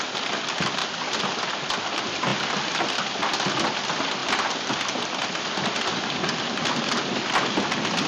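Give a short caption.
Heavy hail and rain falling onto a lawn, a concrete walkway and a house: a loud, steady hiss of rain with many sharp ticks of hailstones striking.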